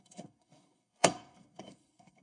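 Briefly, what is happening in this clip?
Plastic retaining clips of a Mitsubishi Minicab's door trim panel being pried loose: scattered sharp clicks and knocks, several loud pops, with faint scraping and rustling of the panel between them.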